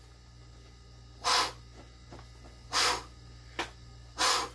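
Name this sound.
breathing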